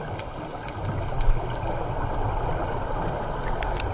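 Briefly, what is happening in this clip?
A scuba diver's regulator breathing underwater.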